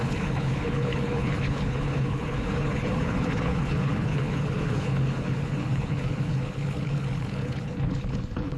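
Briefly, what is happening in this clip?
Mountain bike rolling steadily along a dirt and concrete forest trail: the constant rush of tyre noise, drivetrain and wind on the handlebar-mounted camera's microphone.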